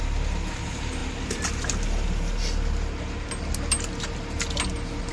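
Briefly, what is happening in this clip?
A fishing boat's engine running with a steady low rumble and a faint hum.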